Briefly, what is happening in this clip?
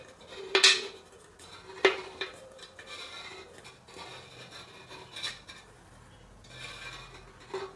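An aluminum drink can and a metal cube handled on a table.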